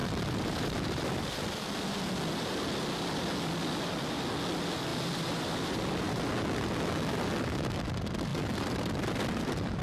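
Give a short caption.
Loud, steady rush of wind buffeting the camera microphone as a skydiver falls through the air, starting at the open aircraft door and continuing through freefall.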